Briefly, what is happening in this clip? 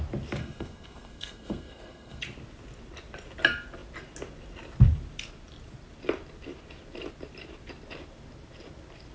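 A person chewing a mouthful of fish and rice eaten by hand, with small clicks and taps of fingers picking at a plate.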